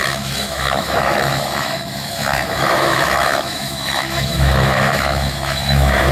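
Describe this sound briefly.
Align T-Rex 700E electric RC helicopter flying aerobatics: its main rotor blades whooshing over the high whine of its brushless motor and gears, the pitch rising and falling as it manoeuvres.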